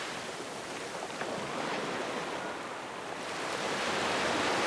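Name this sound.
ocean waves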